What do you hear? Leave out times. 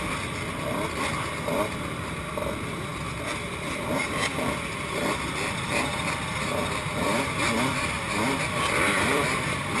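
A pack of motocross bikes idling and revving together, many short throttle blips rising and falling over one another, with a Kawasaki KX125 125cc two-stroke single close by.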